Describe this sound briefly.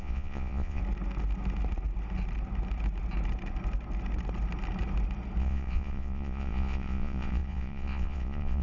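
Wind rushing and buffeting over the camera microphone on a fast bicycle descent, with the hum of all-terrain tyres on asphalt.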